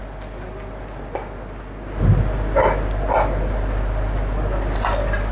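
A few light clicks and taps, four in all, the second and third the loudest, over a faint room background; a low hum comes in about one and a half seconds in.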